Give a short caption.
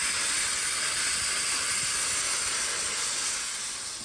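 Baldwin-built steam locomotive starting away with its cylinder cocks open, blowing a loud steady hiss of steam.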